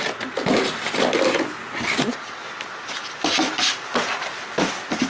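Cardboard boxes being handled and set down: scattered knocks and cardboard scrapes and rustles, with the loudest knock about half a second in and a quick run of knocks around three and a half seconds in.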